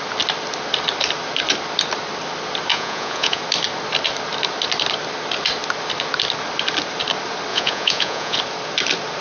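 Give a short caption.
Typing on a computer keyboard.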